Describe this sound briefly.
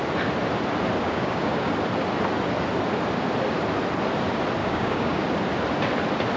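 Steady rush of a fast river pouring through rocky rapids.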